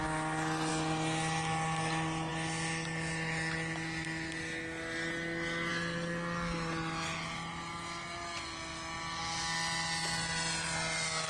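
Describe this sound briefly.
RC model airplane engine and propeller droning steadily as the plane climbs out and circles overhead.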